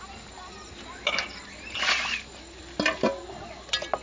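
Aluminium pots and basins knocking and clinking as mushroom pieces are handled and washed: about six sharp knocks, some ringing briefly, with a short swishing burst about two seconds in.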